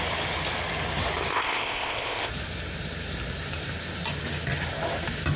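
Potato pakoda fritters deep-frying in hot oil in a steel kadai, a steady sizzle, with a few sharp clinks in the second half as a steel spoon stirs them.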